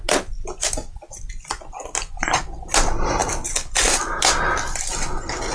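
Plastic shrink-wrap and cardboard of a sealed trading-card hobby box being torn open and handled: faint, irregular crackles, rustles and clicks.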